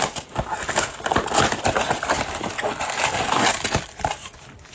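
A cardboard trading-card blaster box being opened by hand and its foil-wrapped card packs pulled out: an irregular run of cardboard scrapes, rustles and small knocks that fades out near the end.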